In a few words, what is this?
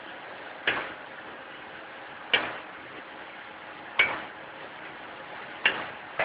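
packaging machine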